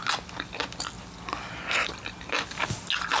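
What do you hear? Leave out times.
Close-miked chewing of a mouthful of fish egg sauce: many small wet clicks and light crunches, irregular and close together.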